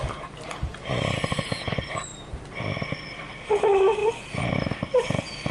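Rough collie grumbling and moaning in several separate bouts, with a short whine about three and a half seconds in: the dog asking to be let out.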